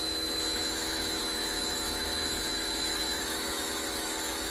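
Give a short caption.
Portable electric pressure washer spraying foam.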